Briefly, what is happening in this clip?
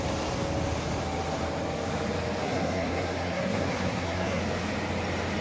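Goweil baler-wrapper running steadily under power.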